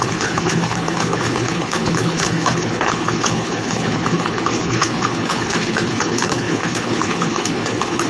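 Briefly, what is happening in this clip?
Stirring in a small plastic measuring cup.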